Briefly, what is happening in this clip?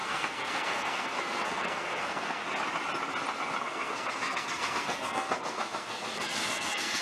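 Coal freight train's wagons rolling past close by: a loud, steady running noise of wheels on the rails.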